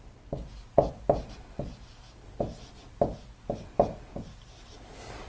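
Dry-erase marker writing on a whiteboard: a faint series of about ten short, separate strokes as a limit expression is written out.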